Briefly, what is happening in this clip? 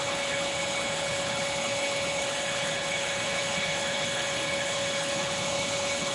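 Shop vac running steadily, its soft-bristle brush nozzle drawn over the fins of a microchannel condenser coil to pull out dust.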